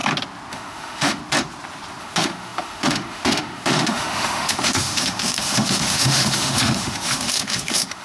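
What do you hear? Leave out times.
Plastic door trim of a van being refitted by hand, with a screwdriver working at the inner door handle.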